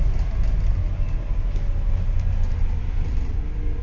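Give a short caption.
Alexander ALX400 double-decker bus heard from inside on the upper deck, running downhill: a steady low rumble of engine and road noise with small body and window rattles.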